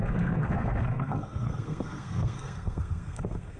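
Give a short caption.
Scuba diver's regulator breathing, heard underwater.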